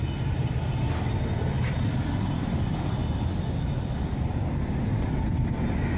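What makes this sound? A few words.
compressed air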